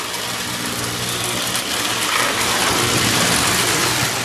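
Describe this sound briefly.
O-gauge tinplate model train running on three-rail track: a steady motor whir with wheels clattering and rattling on the rails. It swells and fades several times as the train comes close and moves away around the layout.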